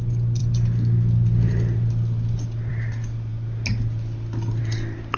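Computer keyboard being typed in short, irregular runs of key clicks, over a steady low hum.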